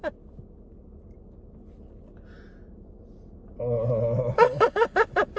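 A man laughing in quick rhythmic bursts that die away within the first half-second. After a quiet pause, about three and a half seconds in, a man lets out a drawn-out, low groaning "oh", and another burst of laughter follows near the end.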